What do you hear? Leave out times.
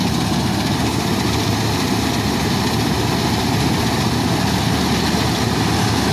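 Combine harvester running steadily while harvesting paddy rice: a continuous engine drone with whining tones from the threshing machinery that waver slightly.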